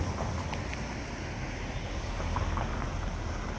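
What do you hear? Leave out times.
City transit bus passing close by.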